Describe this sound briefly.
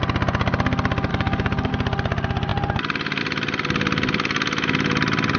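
Single-cylinder diesel engines of Kubota two-wheel walking tractors running steadily under load as they pull trailers of rice sacks over a muddy harvested field.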